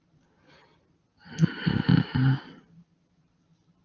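A man's breathy sigh, about one and a half seconds in and lasting just over a second, broken into a few voiced pulses. A faint breath comes before it.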